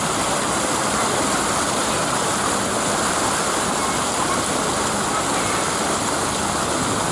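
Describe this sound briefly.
Steady background hiss.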